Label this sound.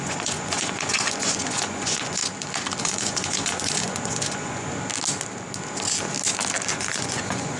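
crackling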